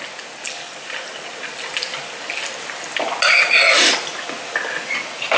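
Metal spoon scraping and clinking against a ceramic bowl as pasta is stirred and scooped, with a burst of clatter about three seconds in and another clink near the end.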